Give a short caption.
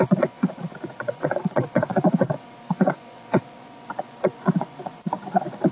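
Typing on a computer keyboard: rapid, irregular key clicks in quick runs.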